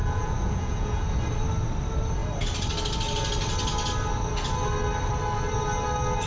Recorded w/ Sound Devices 633 and LOM Stereo USIs